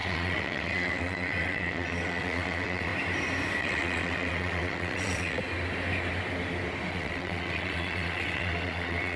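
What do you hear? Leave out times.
Freight train of autorack cars rolling past at close range: a loud, steady rumble of wheels on rail with a thin, steady high whine over it and a few sharp clicks.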